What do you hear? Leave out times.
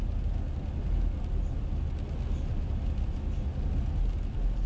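Steady road noise of a car driving on a wet road, heard from inside the cabin: a low rumble from the engine and tyres with a hiss from the tyres on wet pavement.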